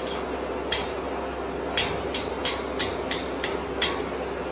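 A small caged parrot's beak making irregular sharp clicks, about nine over a few seconds, against a faint steady hum; the owner takes the bird to be angry.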